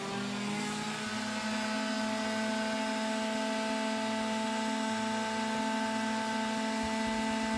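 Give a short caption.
Electric orbital sander running steadily against weathered wood, sanding off the old flaking wood glaze: a continuous motor whine over a rasping hiss, its pitch wavering slightly as the load changes.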